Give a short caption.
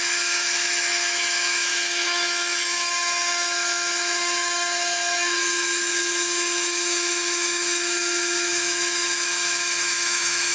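A high-speed machine running steadily.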